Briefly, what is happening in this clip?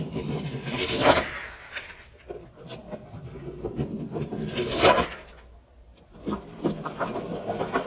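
Small toy train engines rolled by hand along a plastic playset track, their wheels rumbling and rubbing on the plastic. It comes in three runs separated by short pauses, each ending in a louder clack.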